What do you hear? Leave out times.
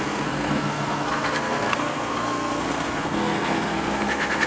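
Honda ADV150 scooter's single-cylinder four-stroke engine running under way, its steady note shifting a couple of times with the throttle.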